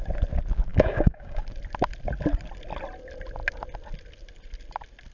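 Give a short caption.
Underwater sound picked up by a GoPro in its waterproof housing.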